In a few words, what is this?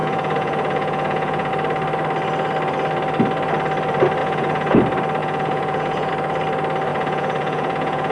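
mechanical hum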